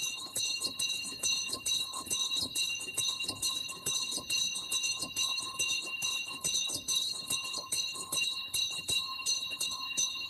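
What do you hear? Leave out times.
Small swinging bells in a wooden bell frame ringing, their clappers striking rapidly and evenly.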